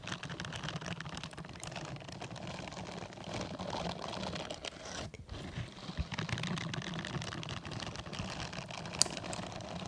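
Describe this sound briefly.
Silicone bristle scrubbing glove rubbed and brushed against a microphone: a dense, crackly scratching made of many fine ticks, with a few short pauses.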